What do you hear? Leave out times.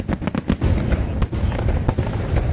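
Aerial fireworks display: shells bursting in quick succession with rapid crackling over a continuous low rumble.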